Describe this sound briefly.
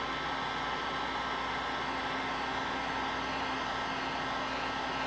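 Electric heat gun blowing hot air to shrink heat-shrink tubing over a micro USB cable end: a steady fan rush with a constant whine.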